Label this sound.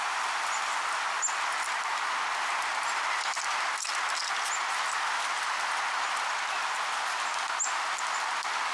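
songbird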